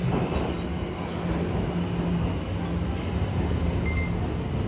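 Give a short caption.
Subway train coming into the platform, a low rumble that grows steadily louder.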